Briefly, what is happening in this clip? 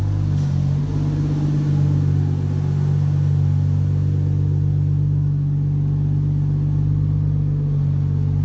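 Turbocharged Toyota 2JZ straight-six in a 1965 Mustang idling.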